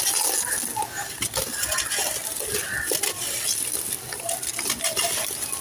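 Dry, gritty sand-cement powder and crumbs scooped by hand and poured back onto a dry pile, a crunching trickle with many small clicks of falling granules.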